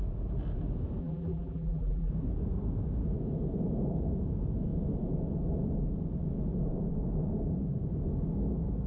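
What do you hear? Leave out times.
Superior Tempest car wash dryers blowing, a steady loud rush of air with a low rumble, heard from inside the car.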